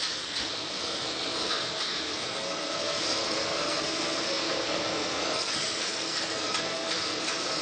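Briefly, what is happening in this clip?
Milling machine running an end mill into a metal fitting held on a rotary table, cutting a flat of a hexagon: a steady cutting noise with a wavering whine and light ticks now and then.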